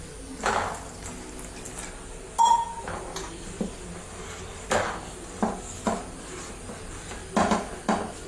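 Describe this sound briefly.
Flour being mixed by hand in a large steel plate for paratha dough, with scattered knocks and clinks of steel.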